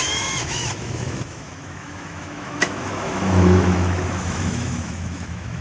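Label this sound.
impact wrench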